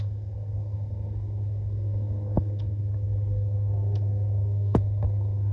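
Cessna 172 Skyhawk SP's four-cylinder engine and two-blade propeller droning overhead, a low steady hum heard through window glass that grows slowly louder as the plane approaches. A few sharp clicks are heard along the way.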